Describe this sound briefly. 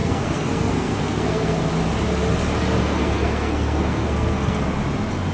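Electric train's steady low hum and rumble, with a few faint high clicks.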